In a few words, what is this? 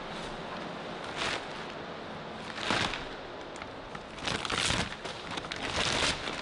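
foil wrap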